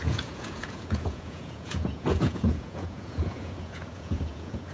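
A few light knocks and taps of objects being handled and set down on a tabletop, with a cluster of sharper ones about two seconds in.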